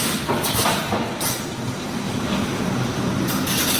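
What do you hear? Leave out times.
Pneumatic fence panel mesh welding machine running.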